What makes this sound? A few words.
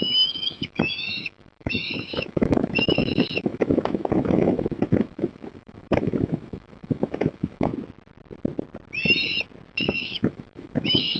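osprey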